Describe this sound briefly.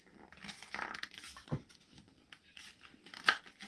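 A sheet of paper being folded and creased by hand: soft, intermittent rustles and crinkles.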